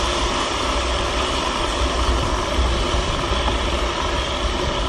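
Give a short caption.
A motor vehicle's engine running steadily under load as it climbs, with road and wind noise.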